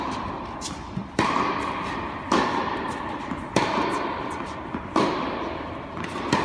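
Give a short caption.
Tennis balls being struck with rackets and bouncing on an indoor court, each hit sharp and echoing around a large hall.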